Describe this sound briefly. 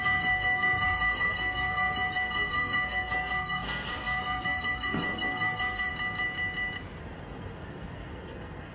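Dutch level-crossing warning bells ringing in rapid, even strokes while the half barriers lower.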